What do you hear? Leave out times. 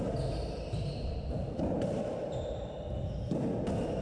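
Squash rally.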